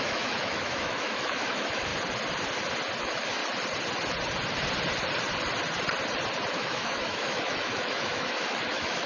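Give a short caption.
Waterfall: water pouring steadily down a rock face, an even, unchanging noise with no rise or fall.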